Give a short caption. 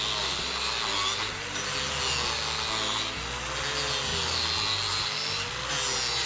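Drill Master 4-1/2-inch angle grinder fitted with a King Arthur's Tools chainsaw-type carving disc, cutting into a log.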